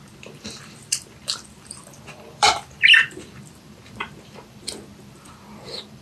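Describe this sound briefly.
Close-up eating sounds: chewing and small mouth noises.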